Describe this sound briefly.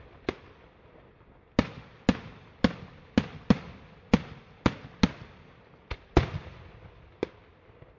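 Daytime aerial fireworks shells bursting overhead: a long series of sharp bangs, each trailing off in echo.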